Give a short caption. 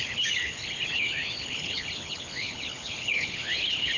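A dense chorus of songbirds, many short chirps and trills overlapping, over a steady high-pitched buzz of insects.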